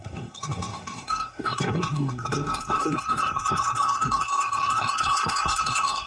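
Bells on a grazing flock of sheep and goats clinking steadily, getting louder after about three seconds, with some bleating.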